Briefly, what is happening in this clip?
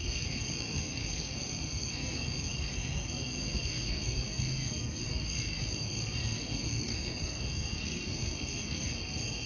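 Crickets chirping steadily in a night chorus, several pitches at once, one of them a fast pulsing trill, over a low steady rumble.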